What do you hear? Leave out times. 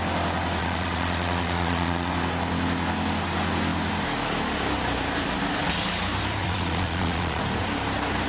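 Light aircraft's piston engine running steadily with the propeller turning, during the first engine runs of a newly built plane.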